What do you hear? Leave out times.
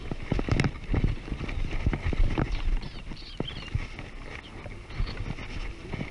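Specialized Riprock 20" kids' mountain bike rattling and knocking as it rolls over a bumpy dirt track, picked up by a camera mounted on the handlebars: irregular sharp knocks over a low rumble.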